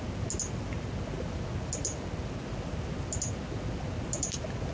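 Computer mouse button clicking in four short bursts, each of two or three quick clicks, spaced about a second apart.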